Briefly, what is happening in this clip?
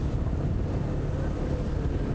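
Wind buffeting the microphone of a moving motorcycle, a steady low rumble with the motorbike's engine running underneath as its tyres roll over a wet, flooded road.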